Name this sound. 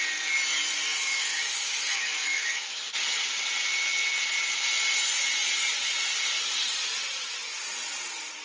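angle grinder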